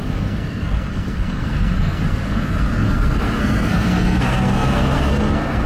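Road traffic on a town street: car engine and tyre noise, steady at first, then swelling about three and a half seconds in as a vehicle goes by close, and easing off just before the end.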